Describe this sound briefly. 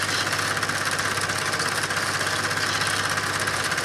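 Steady mechanical running noise with a constant low hum, unchanging throughout, with no engine revving up or cars passing by.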